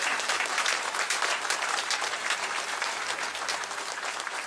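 Crowd applauding, slowly dying down toward the end.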